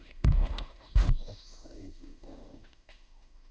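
Two loud, sudden hits about three-quarters of a second apart, near the start, from a crocodile at the water's surface right beside the boat. Each has a short splashy tail.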